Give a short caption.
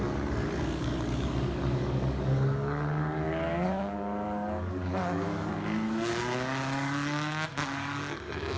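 Rally car engines revving up and down as the cars take a hairpin one after another, several engines overlapping with their pitch rising and falling.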